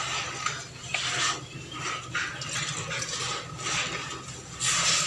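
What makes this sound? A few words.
dough mixing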